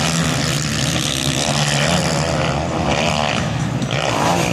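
Motocross bike engines running hard on the track, with the pitch wavering up and down in the second half as the throttle changes.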